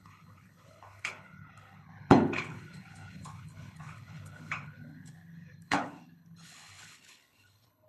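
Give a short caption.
Wooden rolling pin rolling out dough on a marble slab: a low rumble of rolling strokes with several sharp knocks.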